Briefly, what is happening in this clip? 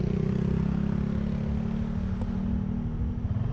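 Scooter engine running while riding, with a heavy, steady low rumble.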